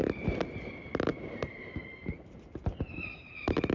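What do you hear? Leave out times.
Fireworks display.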